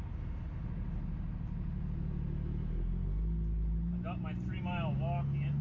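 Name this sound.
truck engine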